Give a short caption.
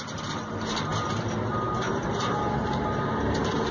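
A vehicle engine runs steadily, and a reversing beeper repeats in two stretches. A few sharp metallic clicks come from chain-link fence wire being bent by hand.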